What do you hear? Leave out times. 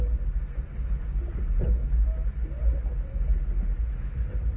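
Wind rumbling on the microphone aboard a small sailboat under sail, with water rushing along the hull and a few scattered knocks and creaks from the boat.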